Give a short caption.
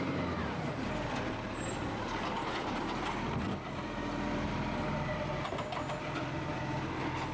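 Side-loader garbage truck running.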